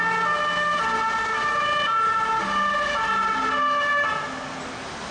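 Two-tone emergency siren on a French prison-service bus, alternating between two pitches over traffic noise. The siren fades after about four seconds, leaving street traffic noise, and the sound cuts off abruptly just before the end.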